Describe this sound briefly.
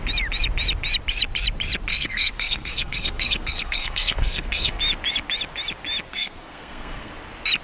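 Adult osprey giving its shrill alarm call.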